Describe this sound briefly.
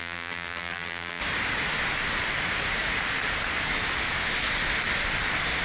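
Great spotted woodpecker (Ezo subspecies) tapping its bill against tree bark: a few light, irregular taps over a steady hiss. It is tapping to find where insects are hidden in the wood by the difference in sound.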